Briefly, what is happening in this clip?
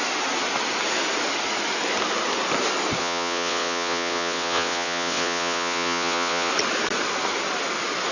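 Waterfall's water rushing steadily: an even, unbroken hiss with little deep rumble.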